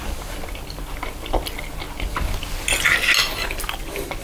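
Fork clicking and scraping against a plate while a bite of spaghetti is taken, with scattered light clicks and a sharper clink a little over three seconds in.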